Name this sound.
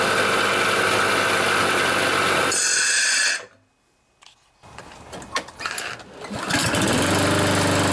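bench grinder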